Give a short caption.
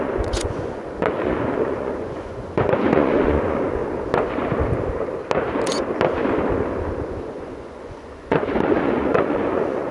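Aerial firework shells bursting in a professional display.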